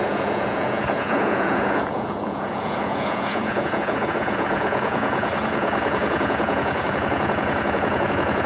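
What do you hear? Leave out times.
Lego butterfly-valve vacuum engine run on a vacuum cleaner's suction, spinning at high speed with a steady rush of air and a fast mechanical whirr.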